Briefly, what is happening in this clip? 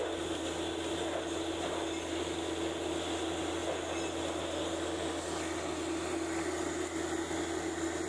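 Truck-mounted borewell drilling rig running steadily while drilling, with rock cuttings and water blasting out of the borehole against a sack cover in a continuous rushing spray over a steady machine drone.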